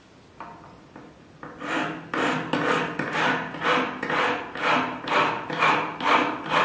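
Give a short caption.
Hand filing of a small metal knife part with a needle file: a faint rasp and one sharp click early on.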